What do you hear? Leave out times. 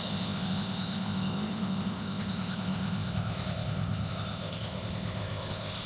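Claas Crop Tiger combine harvester running steadily under load as it cuts paddy, a continuous engine drone with a low steady hum.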